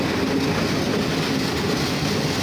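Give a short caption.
Locomotive-hauled passenger train of coaches rolling past close by, its wheels clicking over the rail joints.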